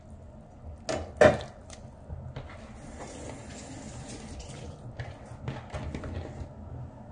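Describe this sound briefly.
Water bubbling in a stainless-steel pot with freshly added chicken pieces, with small splashes and pops throughout.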